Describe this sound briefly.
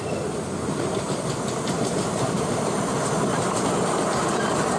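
10¼-inch gauge miniature steam train running along the track toward the listener, growing steadily louder as it approaches.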